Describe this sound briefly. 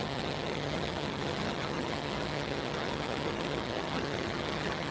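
Whitewater mountain creek rushing close by: a loud, steady rush of water.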